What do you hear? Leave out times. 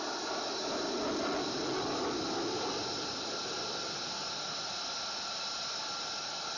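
F-22 Raptor's twin Pratt & Whitney F119 turbofans in flight: a continuous jet noise with a steady high whine.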